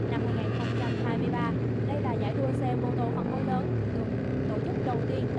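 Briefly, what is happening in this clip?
150cc sportbike engine idling on a race starting grid, picked up by an onboard camera, with short throttle blips now and then.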